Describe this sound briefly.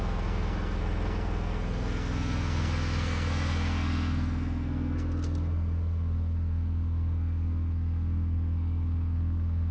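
Pontiac Fiero's 2.5-litre Iron Duke four-cylinder running on a temporary gas-can fuel feed, a steady exhaust note whose speed rises and falls a little in the first two-thirds.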